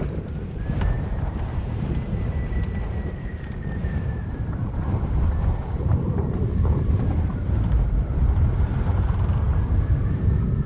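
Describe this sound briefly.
Strong wind rushing over the camera microphone on a hang glider's control bar during launch and flight in gusty, turbulent air, the rush rising and falling.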